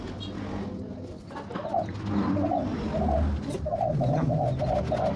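A bird calling in a run of short, evenly pitched notes that start about one and a half seconds in and come faster, about four a second, in the second half.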